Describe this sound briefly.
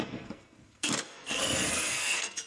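Angle grinder cutting through the old driveshaft center-support carrier, its motor pitch dipping and recovering under load.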